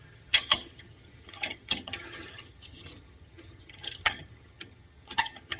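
Light metallic clicks and taps, about eight scattered irregularly, with faint scraping between them, as brake caliper hardware is fitted by hand with small tools.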